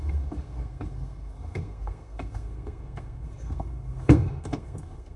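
Utensil stirring thick glutinous rice and red bean batter in a stainless steel bowl: irregular clicks and scrapes against the metal, with one louder knock about three-quarters of the way through.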